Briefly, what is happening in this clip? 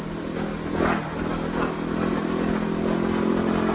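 Yamaha WR250R's 250 cc single-cylinder four-stroke engine running steadily.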